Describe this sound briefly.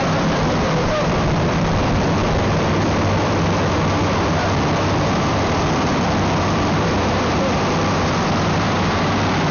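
Large standby generator set running steadily: a loud, constant engine drone with a low hum, heard close to the enclosure while it supplies power during a mains outage.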